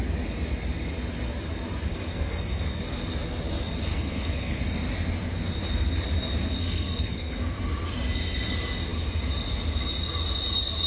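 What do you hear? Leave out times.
Double-stack container well cars of a freight train rolling past on a curve: a steady low rumble from the wheels on the rails, with thin, high wheel squeal that comes and goes.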